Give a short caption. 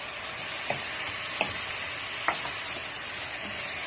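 Chicken pieces sizzling in hot oil in a pot.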